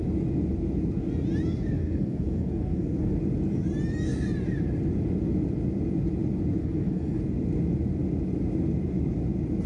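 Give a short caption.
Airliner cabin noise in flight: a steady low drone of jet engines and airflow heard from a window seat.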